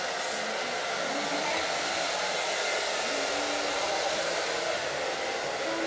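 Hair dryer blowing steadily, cutting off abruptly near the end. A short hiss of hairspray comes about half a second in.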